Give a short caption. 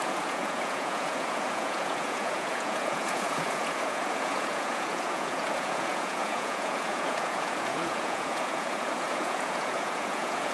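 Shallow stream running fast over rocks in riffles: a steady rushing of water, with a few faint clicks.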